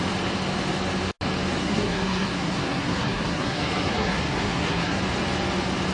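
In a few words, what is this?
car engine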